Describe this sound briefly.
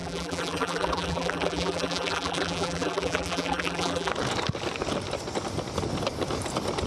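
Riding noise from a bicycle on a rough grassy dirt track: a loud steady rush of wind on the microphone with many small crackles and rattles from tyres and the loaded bike.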